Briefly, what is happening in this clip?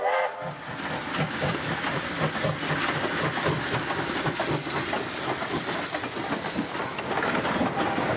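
Victorian Railways D3-class steam locomotive working a passenger train, its exhaust beating in a steady rhythm that grows louder as it approaches.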